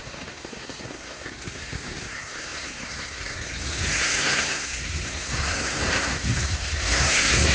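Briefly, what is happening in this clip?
Skis scraping over packed snow in a run of turns.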